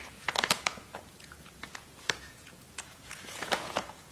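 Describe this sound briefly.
Yorkshire terrier gnawing a chicken-wrapped chew stick held in a hand: irregular crunches and clicks of its teeth biting the stick, coming in small clusters.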